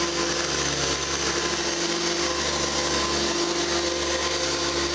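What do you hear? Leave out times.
A 1975–76 Hoover Convertible U4123 upright vacuum cleaner running steadily as it is pushed over carpet. Its motor and beater-bar brush roll make a loud, even whine.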